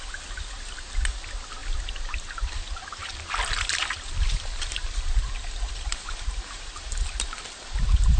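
Green plants being picked by hand: a few sharp snaps of stems and a brief rustle of leaves, over a steady low rumble that grows louder near the end.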